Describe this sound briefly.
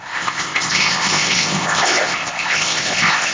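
Kitchen tap running into a pot of beef tripe in a sink, the water splashing as a hand swishes the tripe around to wash it. The water starts abruptly a moment in.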